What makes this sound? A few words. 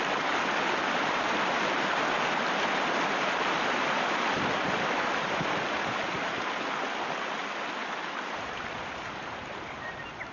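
river rapids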